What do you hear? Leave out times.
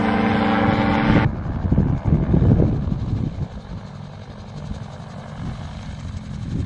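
Nano gyrocopter in flight overhead, its engine and propeller giving a steady buzz with many pitched overtones.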